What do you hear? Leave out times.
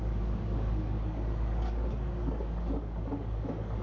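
Hitachi ZX870 crawler excavator travelling on its steel tracks: the diesel engine runs with a steady low drone under a continuous clattering rattle from the track chains.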